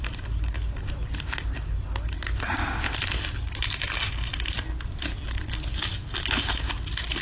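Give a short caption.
Small instant-ramen seasoning packet being crinkled and torn open by hand.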